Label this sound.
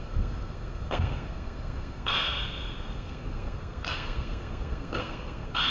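impact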